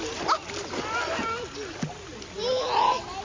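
Water splashing in a swimming pool as children play in it, with the loudest splash a little after two and a half seconds in, among high-pitched young children's voices.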